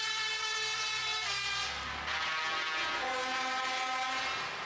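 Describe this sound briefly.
Truck air horns honking over and over, several horn tones sounding together and changing pitch in steps, over the trucks' engines.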